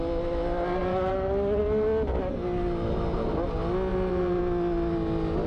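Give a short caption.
Triumph Daytona 675's three-cylinder engine through an aftermarket sport exhaust, revving up under hard acceleration with quickshifter upshifts. The pitch climbs.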